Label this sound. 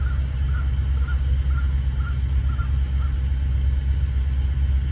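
bird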